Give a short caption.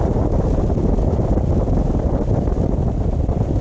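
Steady road and wind noise of a car being driven, an even low rumble with no changes.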